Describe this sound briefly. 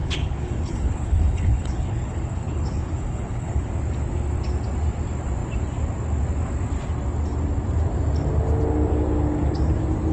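Steady, high-pitched insect trill, typical of a cricket, continuing unbroken, over a low rumble and a few faint ticks.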